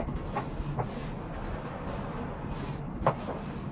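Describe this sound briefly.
Clothes and wooden hangers being handled.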